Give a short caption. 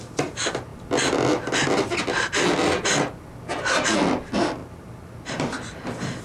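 A young woman breathing heavily and gasping.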